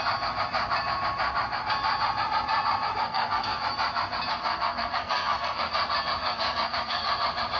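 HO-scale model of Frisco 2-8-0 steam locomotive #1630 running, its onboard sound system playing a quick, even steam chuff through a small speaker.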